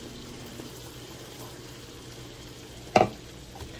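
Broth poured from a plastic measuring jug into a rice cooker pot of dry yellow rice: a soft, steady pour. A brief thump about three seconds in.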